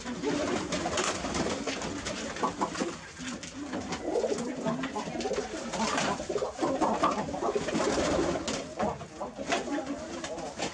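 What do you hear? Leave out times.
Many domestic pigeons cooing together in a small wooden loft, with sharp flaps and flutters of wings as birds move about.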